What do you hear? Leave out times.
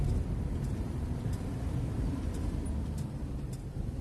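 Shuttle vehicle's engine and road noise heard from inside the cabin while driving downhill on a mountain road.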